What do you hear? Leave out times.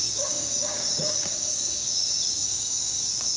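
Dense night insect chorus.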